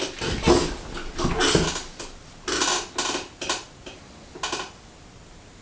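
A broken hacksaw blade scraping flutes into a porcelain bowl: several short scraping strokes, one after another, that stop about four and a half seconds in.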